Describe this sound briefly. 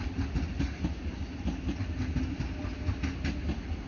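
ICE 4 (class 412) electric high-speed train rolling past, a steady low rumble with its wheels clicking over rail joints and points.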